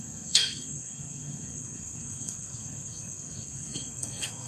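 Crickets trilling steadily, one continuous high-pitched chirring, with a sharp click about half a second in and a few light clicks near the end.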